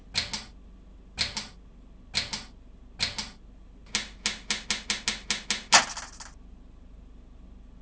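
Gas stove's burner knob being turned and its igniter clicking: a few spaced clicks, then a quick run of them, ending in one louder click with a brief rush of noise.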